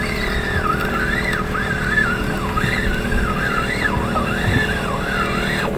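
Fishing reel drag buzzing as a hooked fish pulls line against it, the pitch rising and falling continuously as the fish's run speeds up and slows.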